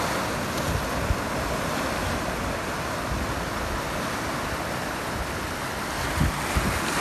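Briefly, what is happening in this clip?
Small waves washing up on a sandy beach.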